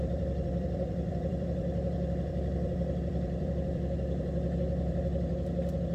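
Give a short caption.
Fishing boat's engine running steadily: a loud, even drone that holds the same pitch and level throughout.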